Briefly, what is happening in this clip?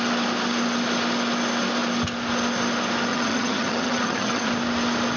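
Metal lathe running steadily while a single-point tool cuts an 11-threads-per-inch thread on a 5/8-inch cold-rolled steel rod. It is a steady machine hum with one strong low tone.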